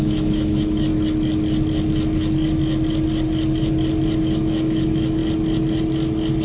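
Heavy mobile crane's diesel engine running steadily at idle, with a steady whine and a fast, even ticking above it.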